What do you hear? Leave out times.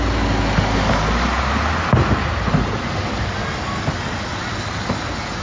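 Distant aerial fireworks going off in scattered dull thuds.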